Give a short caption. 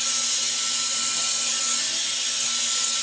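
Revlon One-Step Hair Dryer and Volumizer, a hot-air round brush, running on its heat drying setting while it is drawn through the hair: a steady rush of air with a thin, high, steady whine.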